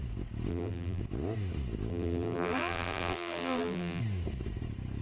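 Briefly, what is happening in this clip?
2008 Kawasaki Z750's inline-four engine, breathing through a Remus Hexacone carbon aftermarket exhaust, revved in a run of quick throttle blips.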